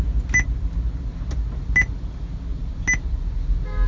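Touch-confirmation keypad beeps from a Joying Android car head unit's touchscreen: short, high beeps, one for each tap on the screen, three spaced about a second apart and a fourth at the very end, over a low steady hum.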